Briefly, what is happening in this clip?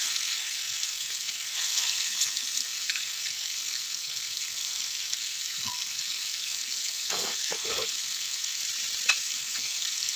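Seasoned chicken pieces frying in oil in a nonstick pan: a steady sizzling hiss, with a few brief sharp clicks.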